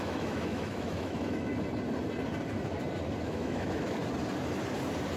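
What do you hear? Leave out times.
Freight train's cars, coil cars and tank cars, rolling past at close range: a steady rumble of steel wheels on rail with clickety-clack over the rail joints.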